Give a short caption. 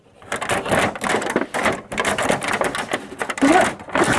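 Small plastic toy fence pieces clicking and rattling in the hands as they are fitted together, a job that keeps catching.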